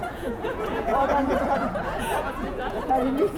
outside the VHS, Platz der Deutschen Einheit, Hamm, Germany - alarm raising events...
"Gewalt gegen Frauen" lokal und in anderen Ländern war das alamierende Thema des Abends. Ein Feueralarm ging los und schnitt die bereits pandemie-gerecht gekürzte Veranstaltung weiter ab; aber zum Glück war das Mikrofon dabei, um zumindest ein spontanes Live-Interview mit der noch nicht zu Wort-gekommenen Rednerin draussen vor dem Gebäude aufzuzeichnen, während gleichzeitig die Feuerwehr einmarschierte...
Nordrhein-Westfalen, Deutschland, 15 September 2020, 20:36